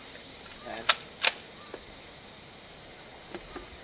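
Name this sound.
rifle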